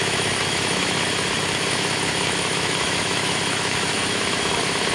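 Electric drill running steadily at constant speed, driving a homemade shaker screen, with a rapid continuous rattle.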